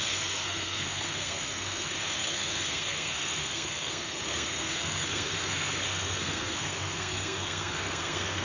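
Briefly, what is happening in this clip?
Steady hiss of compressed air through a gravity-feed paint spray gun as it sprays paint onto a car's fender and bumper, with a low hum underneath.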